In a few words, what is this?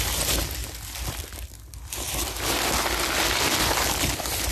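grass rustling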